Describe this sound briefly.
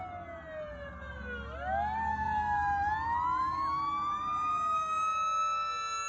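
Fire truck sirens sounding as the engines pass: a fast warbling yelp with a rising and falling wail over it.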